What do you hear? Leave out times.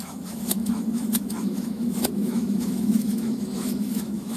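Fallkniven Idun knife shaving thin curls down a wooden stick to make a feather stick: a long run of short, dry scrapes and clicks.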